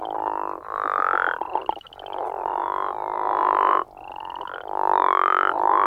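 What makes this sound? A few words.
frog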